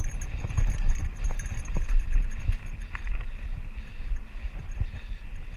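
Mountain bike rolling over a rough, rocky dirt trail: low tyre rumble with frequent small knocks and rattles from the bike jolting over bumps.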